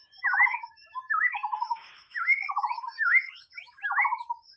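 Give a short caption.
White-rumped shama singing.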